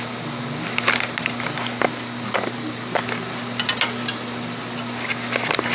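Irregular small clicks and taps of fingers handling a 1:18 die-cast model car as its hood is opened, over a steady low hum.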